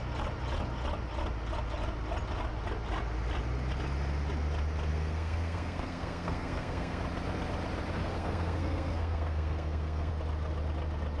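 Pro street semi truck's big diesel engine running: a pulsing idle at first, then rising in pitch about three and a half seconds in and holding there as the truck drives off, black smoke puffing from its twin stacks.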